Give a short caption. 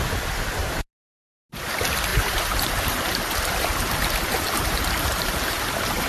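Muddy floodwater running across a road, a steady rushing and gurgling with fine crackle.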